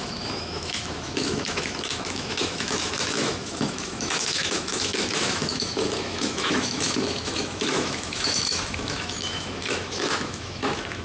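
Gift wrapping being torn and pulled off a package by hand: an irregular run of crackling, ripping and clicking.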